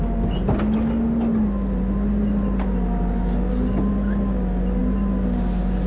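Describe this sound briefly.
Backhoe loader's diesel engine running steadily while the backhoe digs.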